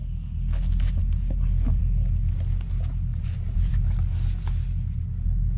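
A deep, steady rumble, with scattered clinks and clatters of loose volcanic rock starting about half a second in and thinning out near the end.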